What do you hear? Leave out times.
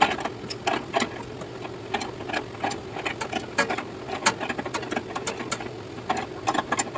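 Ratchet wrench clicking in quick runs with short pauses as the front deck-height adjustment bolt of a riding mower is turned to level the deck, over a steady low hum.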